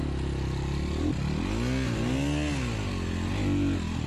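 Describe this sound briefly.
Engines of 250cc enduro dirt bikes revving up and down repeatedly.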